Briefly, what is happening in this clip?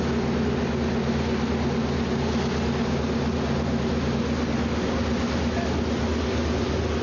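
Diesel-electric fireboat's engines running steadily while underway, a constant low drone.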